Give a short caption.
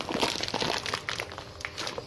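Plastic wrapping around a new SKF roller bearing being cut and torn open by hand, crinkling and crackling in irregular bursts.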